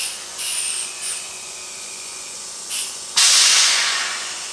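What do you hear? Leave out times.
Train's compressed air hissing: several short bursts.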